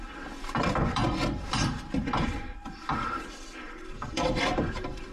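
Irregular metallic clanks and clicks, starting about half a second in, as a compressed front coil spring in a spring compressor is worked into a tubular lower control arm.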